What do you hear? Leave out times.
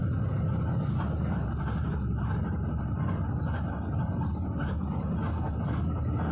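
City bus in motion, a steady low rumble of engine and road noise heard from inside the passenger cabin.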